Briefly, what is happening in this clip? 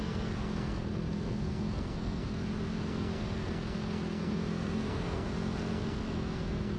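Quarter midget race car's single-cylinder Briggs & Stratton Animal engine running at racing speed, heard onboard, its pitch dipping and rising again now and then as the car goes around the oval.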